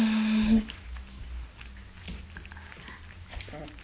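A short hummed "mm" from a person just after the start. Then faint clicking and chewing as a young Vizsla puppy eats dry kibble from a small glass bowl.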